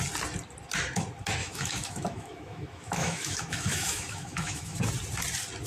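Gloved hand squishing raw chicken wings through a thick yogurt marinade in a plastic bowl: irregular wet squelches and slaps, with a few sharper ones.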